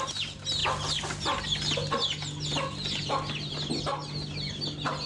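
Chickens clucking at feed while chicks peep in many quick, falling high chirps, over a steady low hum.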